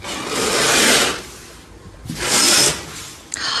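Curtains being drawn open along their rail: two sliding swishes, the first longer, the second shorter about two and a half seconds in. A voice laughs near the end.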